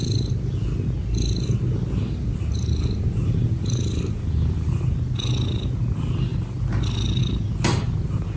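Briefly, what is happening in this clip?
Cat purring: a steady low rumble with a soft breathy pulse in a regular rhythm, broken by a few light knocks.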